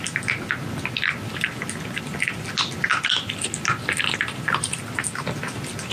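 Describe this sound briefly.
Silver fox chewing pieces of dried pumpkin.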